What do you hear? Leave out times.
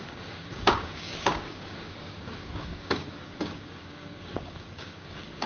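A series of sharp knocks, about seven, irregularly spaced.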